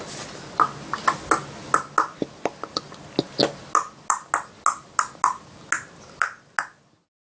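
A run of about twenty short, sharp clicks or snaps at an uneven three to four a second, many with a brief ringing tone.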